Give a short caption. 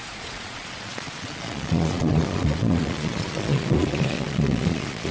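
Steady rain falling.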